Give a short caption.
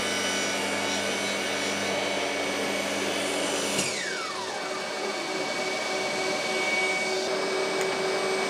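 Bosch GTS 10XC table saw running while its blade is raised up through a blank zero-clearance insert to cut the blade slot.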